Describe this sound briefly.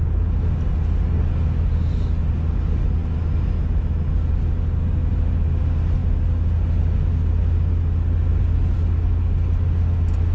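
1990 BMW E30 M3's S14 four-cylinder engine pulling the car along at a steady cruise, heard from inside the cabin with road noise.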